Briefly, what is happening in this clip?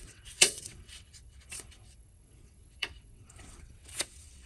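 Workshop handling sounds: scattered light metallic clicks and clinks of tools and parts being handled during an oil cooler installation.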